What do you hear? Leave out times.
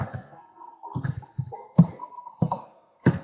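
Keys typed on a computer keyboard.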